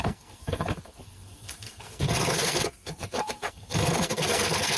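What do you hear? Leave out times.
Hand saw cutting a tenon in a hardwood bed post.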